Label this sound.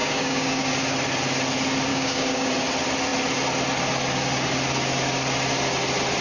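machinery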